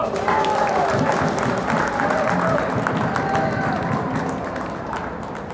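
Spectators applauding with shouts and calls, breaking out suddenly just after the start and slowly dying down.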